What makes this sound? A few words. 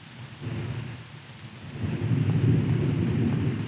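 thunderstorm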